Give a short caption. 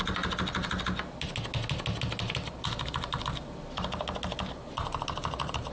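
Fully lubed Marspro Shooting Star mechanical keyboard being typed on in a fast, continuous run, first with linear red switches giving bright, crisp clacks.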